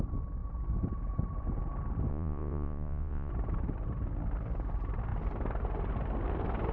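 Steady whirring hum of a small quadcopter drone in flight, over heavy wind rumble on the microphone; the whir cuts off abruptly near the end while the low rumble goes on.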